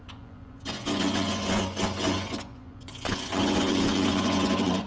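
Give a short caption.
Wood lathe motor humming steadily while a hand-held turning tool cuts the spinning natural-edge bowl blank in three passes.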